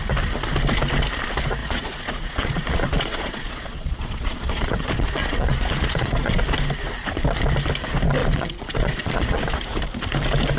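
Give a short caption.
Devinci Spartan mountain bike descending rough dirt singletrack at speed: tyres on dirt and rocks, with a constant clatter of chain and frame knocks over the bumps and wind rumbling on the microphone.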